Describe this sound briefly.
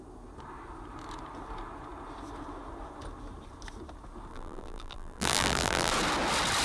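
Overloaded, distorted dashcam audio from inside a car: a steady clipped rumble.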